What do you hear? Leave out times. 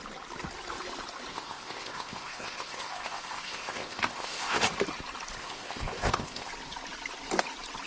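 Creek water trickling over rock, with scattered scuffs and sharp knocks of shoes and hands on the wet rock face as someone climbs down it.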